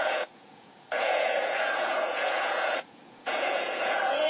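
Distorted, hiss-like crowd noise from a large demonstration, cutting out abruptly twice for about half a second each.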